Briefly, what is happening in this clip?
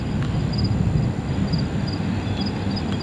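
Outdoor ambience: a steady low rumble.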